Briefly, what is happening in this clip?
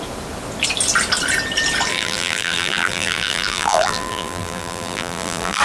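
Kitchen sounds.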